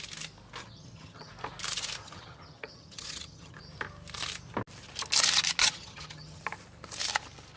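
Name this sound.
water splashing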